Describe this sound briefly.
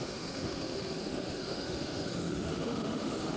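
Oxy-fuel brazing torch burning steadily against a copper refrigerant joint, a steady hiss of flame.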